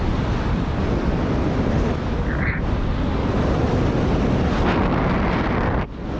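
Wind rushing over the camera's microphone as the paraglider flies, a steady loud buffeting that briefly drops away about five and a half seconds in.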